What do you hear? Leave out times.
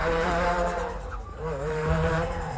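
Subaru WRX STI rally car's engine revving hard, its pitch rising and falling in quick blips.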